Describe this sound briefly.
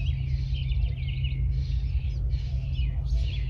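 Small birds chirping and calling again and again, over a faint steady low hum.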